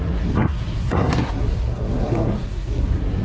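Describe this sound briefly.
Rushing wind on the microphone of a skier descending fast through deep powder.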